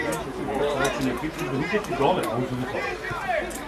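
Spectators' voices: several people talking at once in overlapping chatter.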